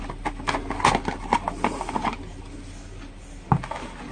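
Handling noise from a Hioki 3030-10 analog multimeter being lifted out of its hard carrying case and set down: a scatter of small clicks and taps over the first two seconds, the loudest about a second in, then two sharper knocks near the end.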